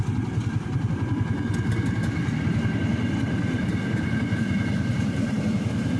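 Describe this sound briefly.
KRL Commuter Line electric multiple-unit train running past over the level crossing, its wheels rumbling on the rails.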